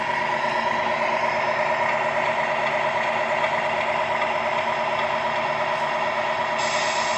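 Tamiya 1/14 Scania R620 RC truck's MFC-01 sound unit playing a simulated diesel truck engine through the model's small speaker, running steadily as the truck drives by.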